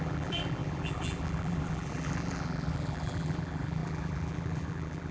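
Road traffic at a railway level crossing: motorcycle and car engines running as vehicles cross the tracks, with two short sharp sounds about half a second and a second in.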